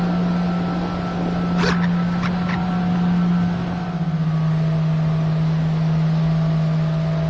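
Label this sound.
model airplane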